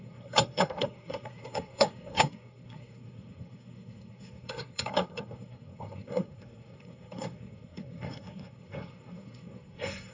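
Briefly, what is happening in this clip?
A steel wrench clicking and scraping irregularly on the brass terminal nut of a galvanic isolator's ground wire as the nut is loosened.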